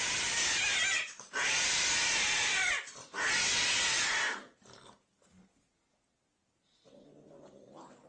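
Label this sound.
cat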